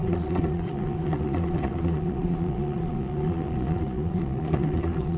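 Cabin noise of an Airbus A320-214 taxiing, heard from a seat over the wing: its CFM56 engines at idle under a steady hum and low rumble, with a few faint clicks.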